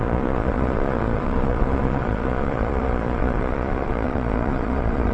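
Lyric Graffiti e-bike's electric motor whining steadily while riding, under a constant rush of wind and road noise.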